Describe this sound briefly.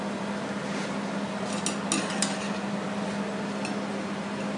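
Metal tongs and china plates clinking and knocking lightly on a stainless steel counter as food is plated.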